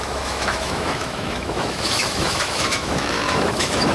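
Wind buffeting an outdoor microphone with a steady low rumble. From about two seconds in it grows louder and rougher, with scattered short clicks and rustles.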